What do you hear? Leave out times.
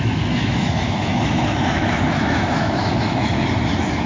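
BNSF double-stack container train's well cars rolling past: a steady rumble of steel wheels on rail that swells and eases a little.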